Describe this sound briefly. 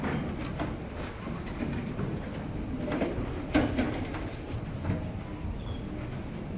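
A congregation sitting down in wooden church pews: a continuous rumble of shuffling and rustling, with scattered knocks and creaks from the pews.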